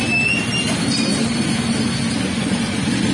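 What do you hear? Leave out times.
Steady low engine rumble.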